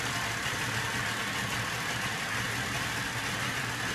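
Nissan 40 hp three-cylinder, oil-injected two-stroke outboard motor idling steadily, freshly started.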